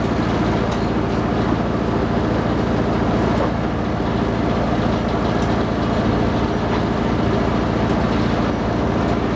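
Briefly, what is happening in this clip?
Antique belt-driven circular sawmill running steadily, its flat belts and friction feed turning with a constant low hum.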